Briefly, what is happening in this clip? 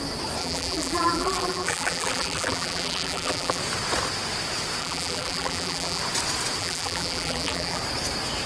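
Steady, high-pitched drone of insects.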